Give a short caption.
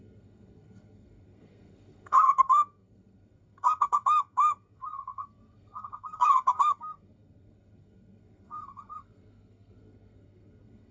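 Zebra dove (perkutut) cooing.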